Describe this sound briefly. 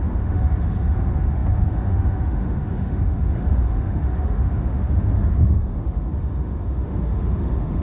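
Car travelling at expressway speed: a steady low rumble of tyre and road noise.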